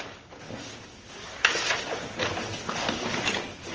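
Scattered rustling and handling noises with a sharp click about one and a half seconds in, followed by a few softer clicks.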